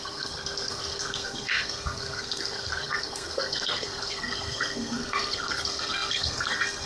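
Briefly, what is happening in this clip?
Panko-coated eggplant sticks frying in hot oil in a wok.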